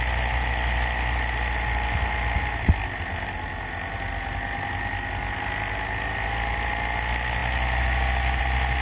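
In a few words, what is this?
engine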